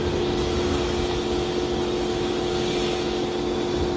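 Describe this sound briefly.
Steady low hum with a faint hiss, with no distinct event: background room tone.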